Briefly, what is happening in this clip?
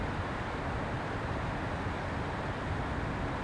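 Steady rush of airflow over an electric RC airplane's onboard tail camera in flight, with the even drone of its electric motor and propeller underneath.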